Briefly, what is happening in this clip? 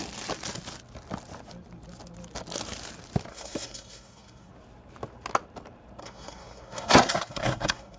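Hands opening a cardboard box of hockey cards and handling the foil-wrapped packs inside.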